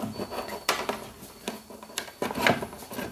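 Irregular scraping, rubbing and light knocks of a power cord being fed through the plastic cabinet of a reverse-osmosis water purifier.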